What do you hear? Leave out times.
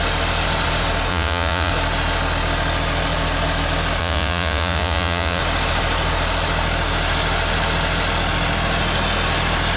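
John Deere 5405 tractor's diesel engine running steadily under load, driving a 10-foot rotavator that is tilling the soil, with a deep, even hum.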